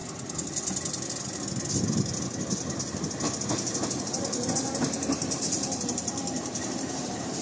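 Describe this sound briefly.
CC204 diesel-electric locomotive running light past at low speed: its engine running steadily.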